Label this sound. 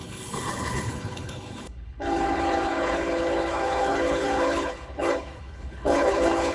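train horn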